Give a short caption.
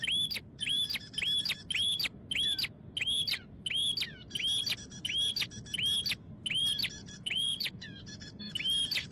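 Prenjak (prinia) lure recording.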